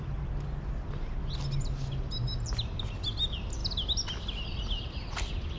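A songbird chirping and singing: a quick run of short high notes starting about one and a half seconds in, over a steady low background rumble.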